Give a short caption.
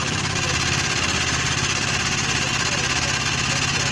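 A small engine running steadily: an even, unchanging hum under a broad hiss.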